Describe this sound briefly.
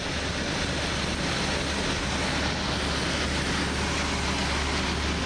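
1981 Chevrolet Malibu Classic engine running at an idle that is set too high, a steady low hum under an even rushing noise.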